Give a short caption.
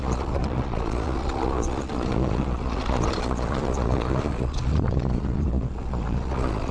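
Wind buffeting the microphone while an electric mountain bike rides a dirt singletrack, with steady tyre noise and frequent short clicks and rattles from the bike going over bumps.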